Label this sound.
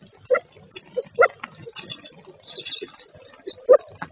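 quail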